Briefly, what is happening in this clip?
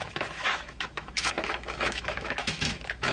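Plastic food packaging crinkling and rustling as bags of frozen chicken are opened and emptied into an air fryer basket.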